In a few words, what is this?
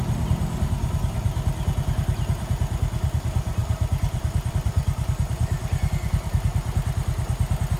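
wind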